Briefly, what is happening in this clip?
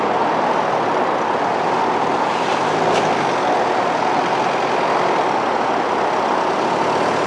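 Mercedes-Benz GLC SUV's engine running at low off-road speed over a steady outdoor wash of noise.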